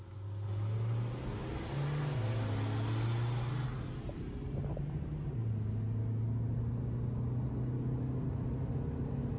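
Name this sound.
car engine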